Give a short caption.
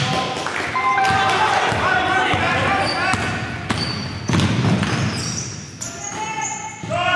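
Live sound of an indoor basketball game: the ball bouncing on the hardwood floor, short high sneaker squeaks, and players' voices calling out across the court.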